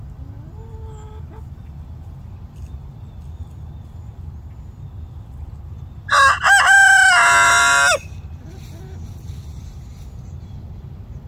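A young rooster crowing once, a little past halfway, in a single crow of about two seconds. He is a late-blooming cockerel who has only just begun to crow.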